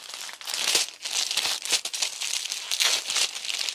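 Crinkling and rustling of clothing bundles being handled and shuffled, with many small sharp crackles.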